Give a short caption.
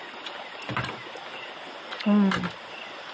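Camping gear being handled while a campsite is set up: scattered knocks and clicks over a steady background hiss.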